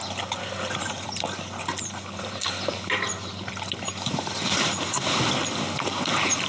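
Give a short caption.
Eating sounds picked up close by clip-on mics: people chewing stir-fried pork, with chopsticks and metal bowls making scattered sharp clicks against each other and the cast-iron cauldron lid.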